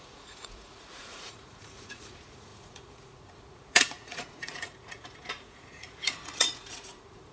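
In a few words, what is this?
cookware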